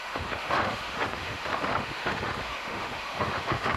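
Passenger express train running at speed, heard from inside the moving coach: steady rolling noise of the wheels on the rails, with wind buffeting the microphone in irregular gusts.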